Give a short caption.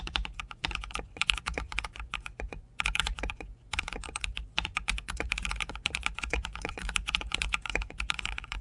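Continuous typing on a customized Ducky SF mechanical keyboard with lubed and filmed Oil King linear switches, SA profile keycaps, switch pads and foam between plate and PCB: a dense, steady stream of keystrokes with a few short pauses.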